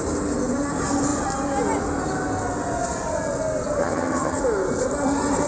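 Several people's voices talking indistinctly over a steady low background rumble.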